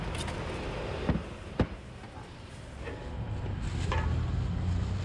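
Two sharp clicks of a metal cooking utensil striking metal, about half a second apart, over a steady low rumble that grows louder from about two and a half seconds in.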